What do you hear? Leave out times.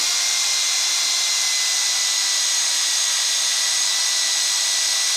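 A few handling knocks and clicks.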